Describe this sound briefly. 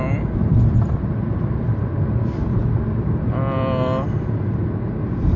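Steady low rumble of road and engine noise inside a moving car's cabin.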